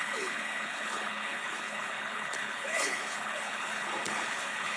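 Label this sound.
dog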